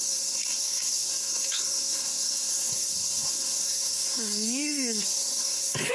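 A steady, high-pitched chorus of summer cicadas in the trees. About five seconds in, a person's voice gives one short note that rises and falls.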